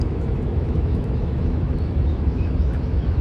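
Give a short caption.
Lakeside ambience: a steady low rumble with faint, high bird chirps scattered through it.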